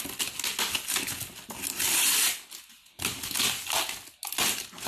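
Scissors slitting packing tape along the seams of a cardboard box: a rapid, irregular run of scraping and crackling as the blade drags through the tape and over the cardboard, with a short lull about three seconds in.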